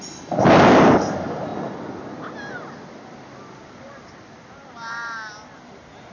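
Bellagio fountain's air-powered water shooters firing in one loud blast lasting about half a second, followed by the hiss of the water falling back, fading over a couple of seconds. Near the end comes a brief wavering high call.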